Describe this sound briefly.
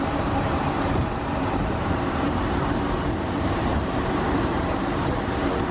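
Steady cockpit noise of an Embraer KC-390 taxiing: its two IAE V2500 turbofan engines running at taxi power, a constant dense noise with a few steady hums and a low rumble underneath.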